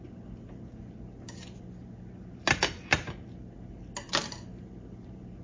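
Kitchen utensils clicking and scraping against a ceramic plate while a slice of omelette is cut and lifted: three quick clicks near the middle, then a short scrape about a second later, over a faint low hum.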